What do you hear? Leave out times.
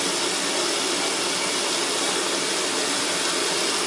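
Kitchen sink faucet running, water streaming onto hands being washed under it.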